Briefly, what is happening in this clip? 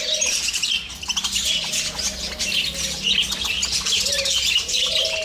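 A flock of budgerigars chattering and chirping nonstop, a dense twittering of many birds at once.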